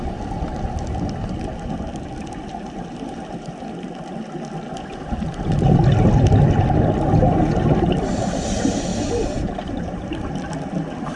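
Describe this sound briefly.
Underwater sound heard through a GoPro housing.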